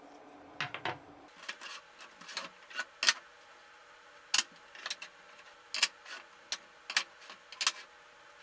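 Laminated plywood pieces knocking and clacking against each other and against a wooden workbench as they are handled and set down, a series of irregular sharp knocks, the loudest a little under three and a half seconds in.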